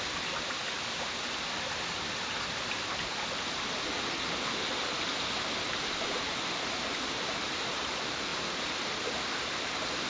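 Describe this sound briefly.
Shallow stream flowing steadily, an even rushing of water.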